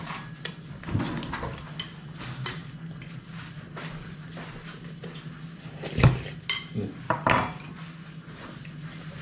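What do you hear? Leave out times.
A metal spoon clinking and scraping against a metal pot at irregular intervals as soup is eaten from it, over a steady low hum.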